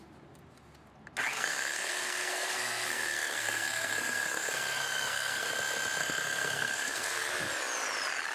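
Reciprocating saw starting about one and a half seconds in and running steadily, its blade cutting through a car tire with steel belts inside, a high whine over the rasp of the blade. The whine drops a little in pitch near the end.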